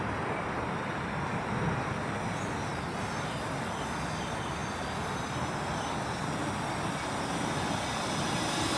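Steady rushing noise, then a Parrot Anafi quadcopter's propellers humming louder as the drone flies in close overhead near the end.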